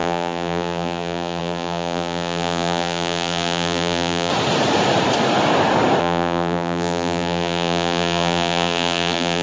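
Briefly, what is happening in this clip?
Ocean surf breaking on a beach of rounded cobbles.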